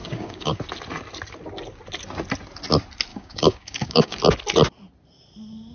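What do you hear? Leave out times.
Piglet rooting and chewing spilled grain close up: a run of small crunches and clicks that grow louder as its snout nears the microphone.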